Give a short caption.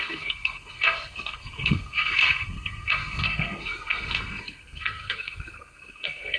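Water buffalo eating feed from a metal bowl while being hand-milked into a steel bucket.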